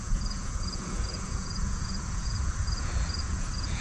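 Insects chirping faintly outdoors, a short high chirp repeating about twice a second over faint low background noise.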